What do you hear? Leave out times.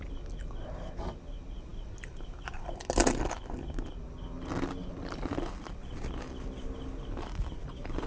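Crisp pani puri shells being bitten and chewed with a full mouth, a run of wet crunches and chewing.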